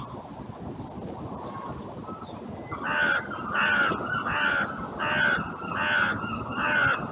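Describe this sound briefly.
Carrion crow cawing in two bouts.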